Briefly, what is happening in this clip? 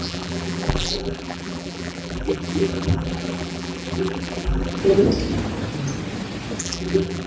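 Steady rain falling, an even hiss, with scattered short clicks and knocks.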